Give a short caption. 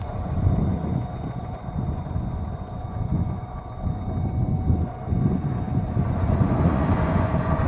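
Wind buffeting the microphone with a gusty low rumble.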